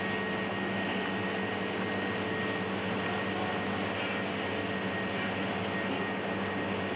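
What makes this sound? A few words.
kitchen ventilation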